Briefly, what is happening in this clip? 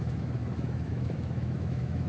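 Small farm tractor's engine running steadily at an even speed.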